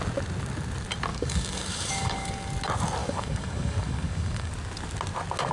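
Eggs sizzling in a skillet over a small stick fire in a folding wood stove, a steady frying hiss with scattered small crackles. Near the end come a couple of sharp clicks as a metal spatula goes into the pan.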